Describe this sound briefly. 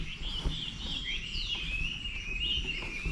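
A dense chorus of small birds chirping and chattering, many short calls overlapping.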